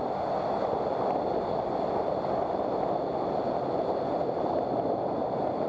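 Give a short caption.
Motorcycle on the move: a steady rush of wind and engine noise, with a faint steady high whine.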